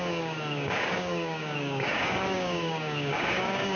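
Suzuki Satria 120 two-stroke single-cylinder engine revved in short throttle blips about once a second through a standard-shaped racing exhaust, the revs rising sharply and falling back toward idle after each blip.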